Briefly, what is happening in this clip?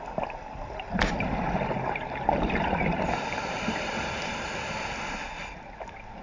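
Scuba diver breathing underwater through a regulator.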